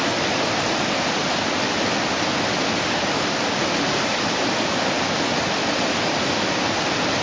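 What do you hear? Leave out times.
Mrežnica river water rushing steadily, a constant even wash of sound.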